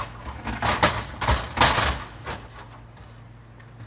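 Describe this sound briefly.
Metal vending-machine shelf knocking and rattling as its side wheels are set onto the cabinet tracks and the shelf is worked into place, in two bursts of clatter with a pause between.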